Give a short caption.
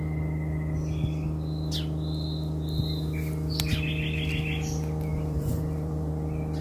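Small birds chirping in short repeated bursts over a steady low hum.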